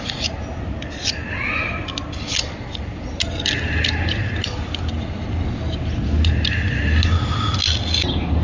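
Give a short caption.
Thin metal blade scraping hardened white filler off a revolver frame: dry, uneven scratching with several sharp clicks as the blade catches the metal edges.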